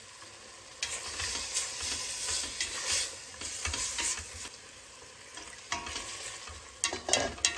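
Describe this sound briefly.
Beef and seaweed sizzling as they are stir-fried in sesame oil in a stainless steel pot, with a spoon scraping and stirring against the pot.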